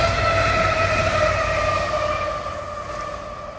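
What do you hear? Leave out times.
Locomotive air horn sounding three blasts.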